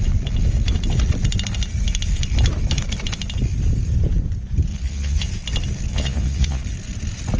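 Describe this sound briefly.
Mountain bike rolling down a rough dirt singletrack. The rear freehub ticks rapidly in runs while the rider coasts, and the chain and bike rattle and knock over bumps above a steady low rumble.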